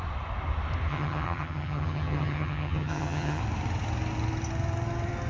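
Steady low rumble of a car, with faint tones slowly rising in pitch in the second half.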